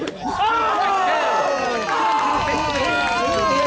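People talking close by, several voices overlapping without a break.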